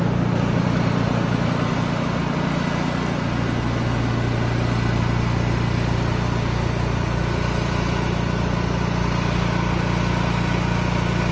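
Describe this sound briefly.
A small portable gasoline generator runs steadily on the cooling trailer, together with the hum of its misting fans.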